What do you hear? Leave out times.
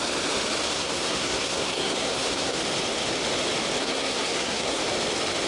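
Steady rushing of water pouring out of a sewage-plant spillway outfall into a creek, an even unbroken roar of white water.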